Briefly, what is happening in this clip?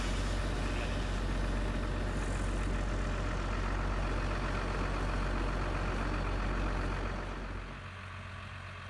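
Steyr CVT 150 tractor's diesel engine idling steadily.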